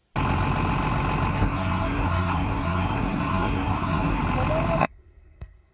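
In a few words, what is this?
truck engine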